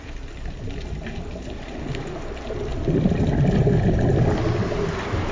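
Underwater sound picked up by a diver's camera: a low, rushing water noise that swells to a louder rumble from about two and a half seconds in.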